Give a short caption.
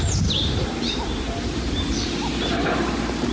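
A songbird singing a phrase of five quick, high, down-slurred whistled notes, with a faint steady outdoor background hiss.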